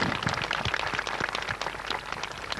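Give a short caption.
Audience applauding.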